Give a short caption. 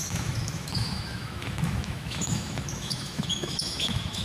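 Basketball bouncing on a wooden gym floor during a game, a series of knocks that keep coming, with players' short shouts in a large, echoing hall.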